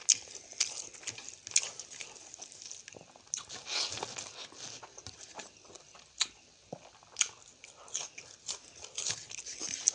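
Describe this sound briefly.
Close-miked eating of curry and rice by hand: chewing with many sharp, irregular mouth smacks and clicks, and the soft sound of fingers gathering rice on a ceramic plate.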